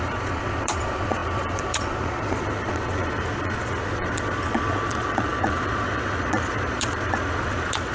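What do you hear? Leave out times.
Lutino cockatiel pecking and cracking seed in a ceramic dish.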